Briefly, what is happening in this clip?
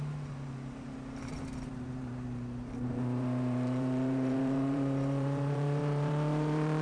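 Fiat Abarth 1000's rear-mounted four-cylinder engine heard from inside the car on track.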